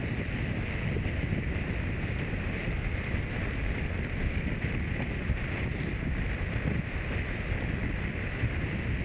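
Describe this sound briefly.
Wind buffeting the camera microphone: a steady rushing noise with a low rumble, unbroken throughout.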